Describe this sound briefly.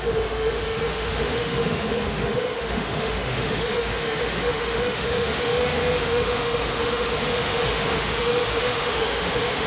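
Road noise from a bicycle riding on a rain-wet street: a steady hiss of tyres on wet asphalt and wind rush.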